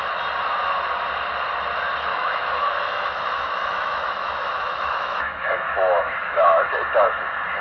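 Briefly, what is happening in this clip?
CB radio receiver hissing with static over an open channel, a weak, unintelligible voice faintly under the noise.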